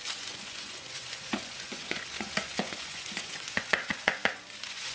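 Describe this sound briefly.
Cold cooked rice sizzling as it goes into a hot nonstick pan of fried onions and is stirred with a plastic spoon. The spoon clicks and scrapes against the pan and bowl throughout.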